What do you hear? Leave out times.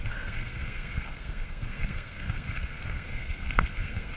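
Mountain bike rolling over a dirt and stone trail: wind buffeting the microphone with the tyre noise, and many sharp clicks and rattles from the bike and loose stones.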